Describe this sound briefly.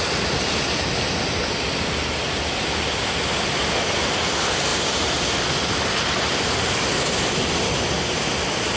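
Small waves breaking and washing up on a sandy shore: a steady rush of surf.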